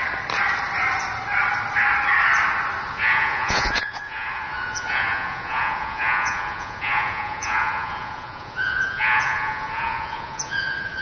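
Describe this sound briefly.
Young rabbit dogs giving voice while running a marsh rabbit on its scent.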